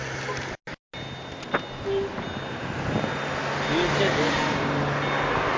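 Street traffic at a roadside: a steady low hum with a passing vehicle that grows louder in the second half, and a few faint distant voices. The sound cuts out completely for a moment about half a second in.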